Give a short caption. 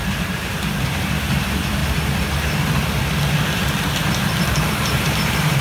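HO-scale model trains running on the layout: a steady low hum and rumble from the locomotive motors and wheels on the track, with light rapid clicking from wheels passing over rail joints and points.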